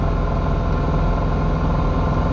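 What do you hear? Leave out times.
Cessna A150 Aerobat's four-cylinder Continental O-200 engine and propeller running at a steady cruise setting, heard from inside the cockpit as a constant hum with rushing air noise over it.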